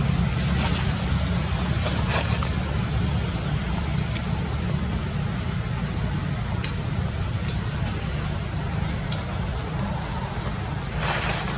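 Steady, high-pitched insect chorus droning without a break, over a steady low rumble.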